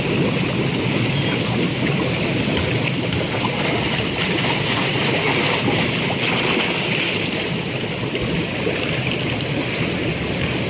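Steady rush of churning pool water from bubbler jets in a shallow wading pool.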